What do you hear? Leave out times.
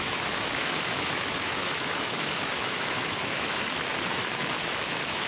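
Heavy downpour and floodwater rushing over paved ground: a steady, even hiss that does not let up.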